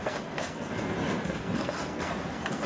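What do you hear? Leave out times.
Freight train rolling past, its wheels clattering over the rail joints in a steady stream of irregular clicks and knocks.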